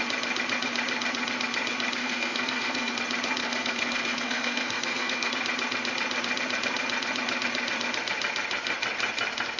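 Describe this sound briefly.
Metal lathe running while a Scotch-Brite pad held on a stick polishes the bore of the freshly turned R8 adapter sleeve in the spindle: a steady mechanical hum with a fast, fine ticking.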